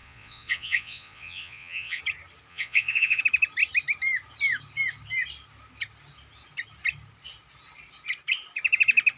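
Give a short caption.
Cingcoang (pelanduk semak, Horsfield's babbler) singing: loud, rapid runs of short whistled notes that slide downward, repeated in phrases with brief pauses between them. A faint steady tone runs underneath.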